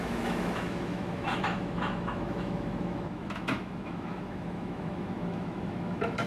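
A few light clicks and knocks from a plastic tub and metal chopsticks being handled at a kitchen counter, the sharpest a little before the middle and a cluster near the end, over a steady kitchen hum.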